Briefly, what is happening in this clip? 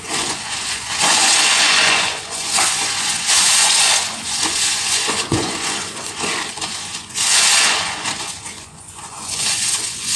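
Hands squeezing and kneading a soap-soaked sponge: wet squelching and the crackle of foam, swelling and fading in irregular surges.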